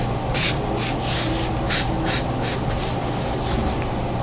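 Prismacolor marker nib dragged across drawing paper in short quick strokes, faint scratchy swishes: a run of them in the first half and another near the end.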